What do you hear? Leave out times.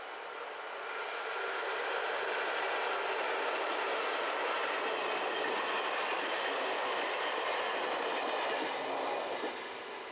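Electric locomotive 1215 hauling passenger coaches past.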